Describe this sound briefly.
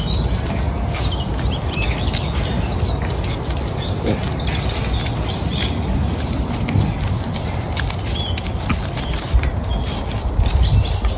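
A cat and small dogs scuffling in play on grass, their paws pattering.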